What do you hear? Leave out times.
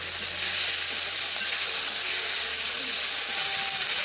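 Potato chunks and chopped onion sizzling in hot oil in a metal kadai, stirred with a steel spatula scraping the pan.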